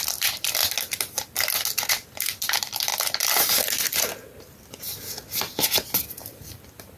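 Foil wrapper of a Yu-Gi-Oh! booster pack crinkling and tearing as it is pulled open by hand, a dense run of crackles for about four seconds. A few faint rustles of the cards being drawn out follow.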